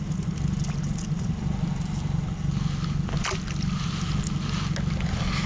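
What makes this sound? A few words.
boat motor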